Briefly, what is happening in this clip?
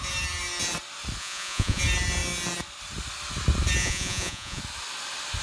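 Electric angle grinder with a 50-grit disc running and grinding the steel edge of an axe bit, a steady motor whine with a grinding hiss. The grinding comes and goes as the disc is passed along the edge.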